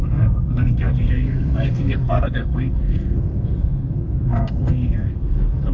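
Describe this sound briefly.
A steady low rumble of road and engine noise inside a moving car, with a voice talking on and off over it.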